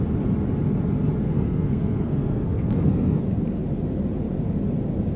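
Airliner cabin noise in flight: the steady, low-pitched noise of the jet engines and the air rushing past the fuselage.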